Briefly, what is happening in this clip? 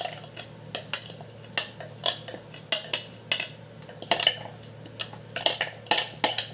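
Irregular clicks, knocks and scrapes of a utensil against a clear plastic food-chopper bowl as chopped chilies are scraped out of it, over a low steady hum.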